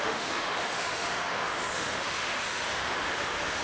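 Steady wash of noise from an ice hockey game in play in an indoor rink, with no single sound standing out.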